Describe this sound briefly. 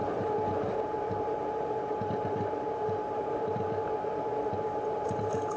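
Underwater sound of creek water flowing over a gravel bed, with irregular low gurgles and a steady hum.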